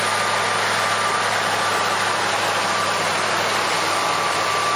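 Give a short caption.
Scania V8 diesel in a Steiger Cougar tractor working under load while pulling a cultivator.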